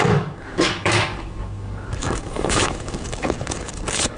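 Paper brochures being crumpled and torn, heard as a string of short rustles with several sharp knocks in between, as the leaflets are thrown into bins.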